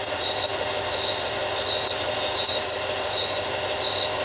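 Clarke 4" x 36" belt sander running with a Micarta pick handle held against the belt, a steady sanding hiss with a faint high chirp repeating about every two-thirds of a second.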